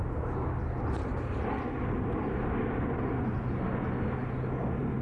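Formation of military jets passing low overhead: a loud, steady jet roar.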